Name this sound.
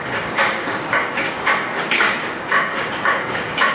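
engine crane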